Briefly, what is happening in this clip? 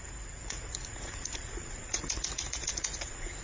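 Steady high-pitched insect drone, broken by runs of sharp clicks.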